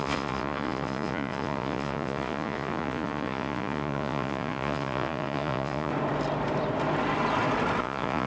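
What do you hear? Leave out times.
Car engine and tyre noise heard from inside the cabin while driving slowly through town streets.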